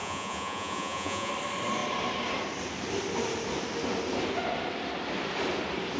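Fukuoka City Subway 2000 series train moving along the platform in an underground station, its wheels rumbling and clacking on the rails. A high steady whining tone fades out about two and a half seconds in.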